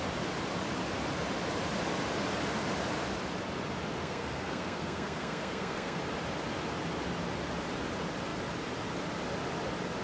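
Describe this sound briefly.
Ocean surf breaking.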